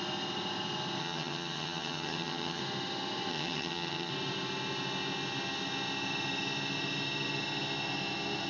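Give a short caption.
Studer A80 reel-to-reel tape recorder running, its tape transport turning the reels. The sound is picked up by contact microphones on the chassis and mixed with the room sound. It is a steady mechanical hum of motors and transport, with several held tones that drift slowly in pitch.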